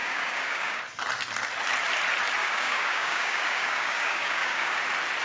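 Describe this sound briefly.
A large audience of several hundred people applauding steadily.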